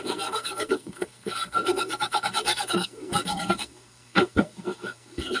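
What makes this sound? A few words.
paintbrush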